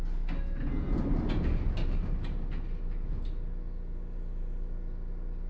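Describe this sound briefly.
Sotetsu 8000 series electric train running, heard from inside the car: a steady low rumble of wheels on rail with a constant hum.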